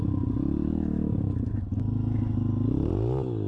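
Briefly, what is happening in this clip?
Kayo pit bike's YX 140cc four-stroke single-cylinder engine running under the rider at a steady pitch.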